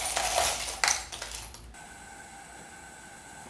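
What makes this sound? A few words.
metal scrap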